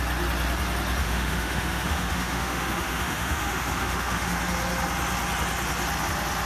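A 1949 Dodge pickup's 218 cubic-inch flathead straight-six idling steadily with a low, even rumble.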